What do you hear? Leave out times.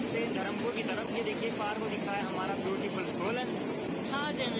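Narrow-gauge toy train running, a steady rumble heard from inside the carriage, with passengers' voices chattering over it.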